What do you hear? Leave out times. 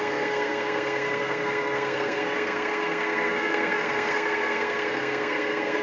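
Massey Ferguson tractor's diesel engine idling steadily, heard from inside the cab.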